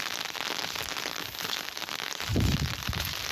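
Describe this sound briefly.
Steady rain falling, a dense patter of drops throughout.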